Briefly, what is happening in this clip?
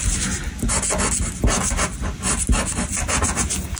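Marker scribbling back and forth on a paper game sheet, colouring in squares.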